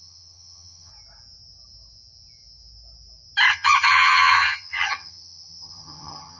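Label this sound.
rooster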